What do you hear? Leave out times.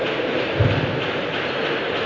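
Celluloid-style table tennis ball bouncing in short sharp clicks as a player readies his serve, in a large hall with a steady room murmur.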